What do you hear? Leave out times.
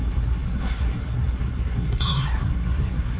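Very young kitten mewing: several short, high-pitched mews that fall in pitch.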